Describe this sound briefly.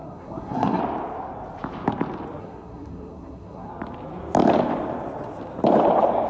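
Padel rally: sharp cracks of the ball struck by rackets and hitting the court, each ringing on in the covered hall. Smaller hits come early.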